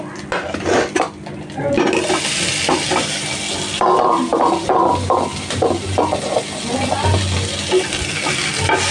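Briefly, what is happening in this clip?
Hot oil sizzling in a frying pan as pieces of fried rohu fish are lifted out with a metal spatula.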